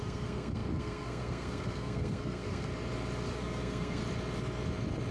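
Diesel engine of heavy construction plant running steadily, a low even rumble with a constant hum.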